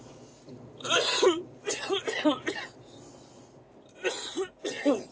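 A man coughing into his fist in two fits: several quick coughs starting about a second in, then three more near the end.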